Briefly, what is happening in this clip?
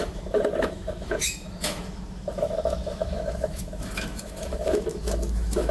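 Fischer's lovebirds chattering in short, squeaky calls.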